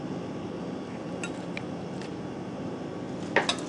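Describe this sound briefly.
Scattered light clicks and clinks of a kitchen utensil against a foil-lined baking sheet and a glass serving plate as roasted asparagus spears are moved onto the plate, a few at a time, over a steady low hum.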